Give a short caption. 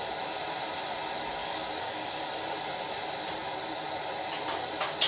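Handheld gas torch flame hissing steadily as it plays on bismuth chips in a metal spoon.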